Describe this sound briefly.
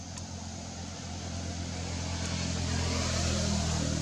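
A motor vehicle passing by.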